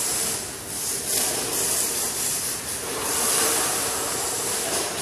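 Radio-controlled drift car running on a smooth concrete floor: a steady hiss of its electric drive and hard tyres sliding that swells and eases as it drifts through the corners.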